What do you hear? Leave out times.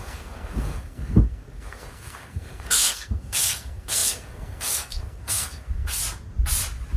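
Spray bottle of fabric mist spritzing bedding.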